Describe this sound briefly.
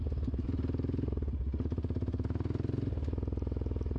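ATV engine running under way on a dirt trail.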